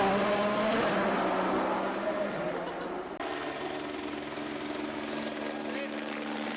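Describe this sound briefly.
Rally cars passing at full attack on a gravel stage, engines revving hard and rising and falling in pitch through gear changes, over the noise of tyres on loose gravel. Several passes follow one another, with abrupt changes of sound between them.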